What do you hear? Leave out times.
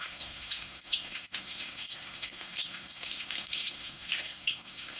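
Chopped onion and garlic cloves frying in hot oil in a metal kadhai: a steady crackling sizzle with many sharp little pops.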